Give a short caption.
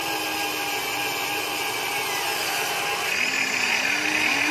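Huina 1593 RC excavator's small electric motors whining as the arm and bucket dig soil.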